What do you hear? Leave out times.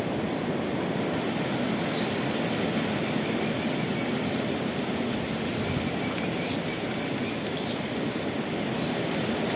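Outdoor ambience.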